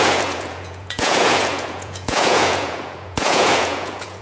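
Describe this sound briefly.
Five shots from a Colt Single Action Army revolver in .45 Colt with a 4 3/4-inch barrel.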